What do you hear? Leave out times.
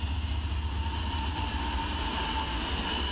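Freight train led by a BNSF GE diesel locomotive sounding its multi-note air horn at a grade crossing.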